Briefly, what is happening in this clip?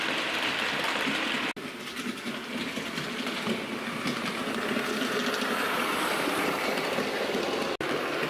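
OO-gauge model trains running on the layout's track: the small electric motors whirring and the wheels clicking over the rails, steady throughout.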